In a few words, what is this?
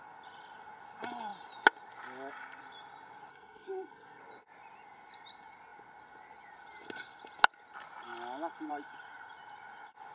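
cricket bat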